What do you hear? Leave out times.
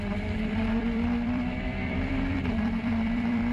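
Peugeot 208 R2 rally car's 1.6-litre four-cylinder engine heard from inside the cabin at full stage pace.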